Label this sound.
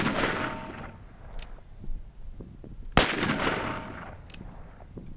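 revolver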